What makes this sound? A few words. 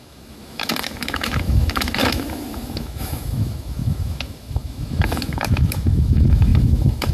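plastic jar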